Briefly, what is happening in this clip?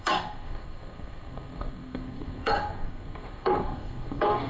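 A handful of light, irregular metallic clicks and taps, some with a short ring after them, from the metal chimney and wick carrier of an Aladdin Blue Flame 37 kerosene heater being handled as a new wick is worked into place.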